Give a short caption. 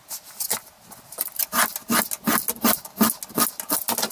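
Intermittent workbench handling: tools clinking and being set down, and foil-faced sheets rustling. Later comes a knife scoring thin mahogany veneer along a metal straightedge, in runs of short scraping strokes.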